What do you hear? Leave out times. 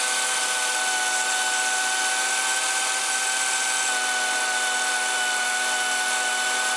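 Combine running during corn harvest, heard from inside the grain tank: a steady high machine whine over a dense hiss, with shelled corn pouring from the fill auger into the tank.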